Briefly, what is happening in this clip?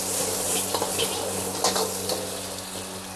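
Food frying and sizzling in hot oil in a pan, stirred with a spatula that knocks sharply against the pan a few times.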